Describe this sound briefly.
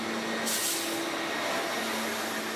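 Diesel engine of a rail maintenance-of-way machine passing close by on the track, a steady engine drone.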